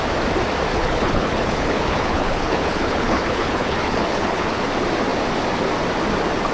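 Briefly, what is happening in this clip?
Steady rushing of a river's flowing water, even and unbroken.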